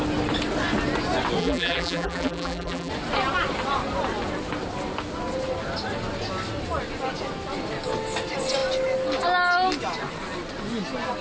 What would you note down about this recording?
beijing cityscape - one of several indoor clothing market - place maybe not located correctly -please inform me if so, project: social ambiences/ listen to the people - in & outdoor nearfield recordings